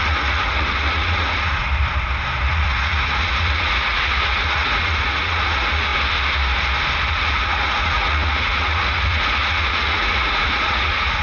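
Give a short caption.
Steady rushing wind buffeting the microphone of a helmet-mounted camera on a bicycle moving at speed along a paved road, with a heavy low rumble underneath.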